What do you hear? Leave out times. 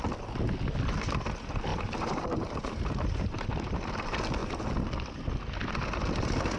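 YT Capra mountain bike ridden fast downhill over a rough trail: knobbly tyres rolling over dirt, leaves and loose stones, with frequent knocks and rattles as the bike takes bumps, and wind on the microphone.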